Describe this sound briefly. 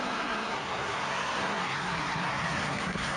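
Keys, knocks and handling noise.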